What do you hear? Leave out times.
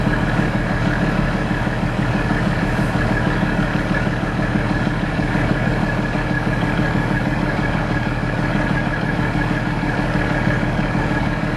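A Caterpillar 3406 14.6-litre inline-six turbo diesel in a Peterbilt 379 semi truck, running at idle.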